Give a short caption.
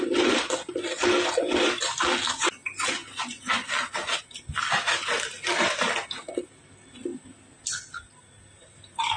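Matcha-coated ice cubes being bitten and crunched close to the microphone, dense cracking in three long bouts with short pauses between.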